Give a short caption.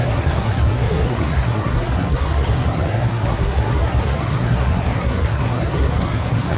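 Steady outdoor rumble and hiss by the water, mostly wind buffeting the microphone, with a faint thin high tone running through it.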